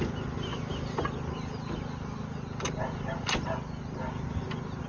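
A few sharp wooden knocks and clacks from a small wooden marimba and its mallets being handled and folded away, the loudest about three and a half seconds in. Birds call faintly in the background.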